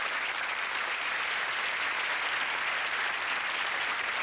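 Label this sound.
audience applause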